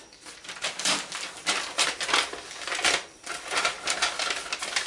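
A mailing envelope being torn open and crinkled by hand: an irregular run of crackling rips and paper rustles, loudest about one, two and three seconds in.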